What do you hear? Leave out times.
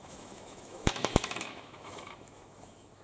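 A pair of dice thrown onto a wooden table.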